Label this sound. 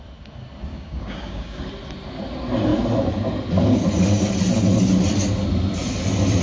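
metro train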